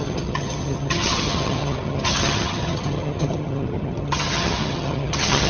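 Sharp slaps echoing in a large hall, several spaced about a second apart, with small clicks between them: the rifle drill and heel stamps of an army honor guard.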